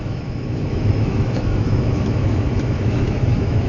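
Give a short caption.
Steady low rumble of kitchen equipment under short hissing scrapes of glutinous rice being stirred in a steel wok.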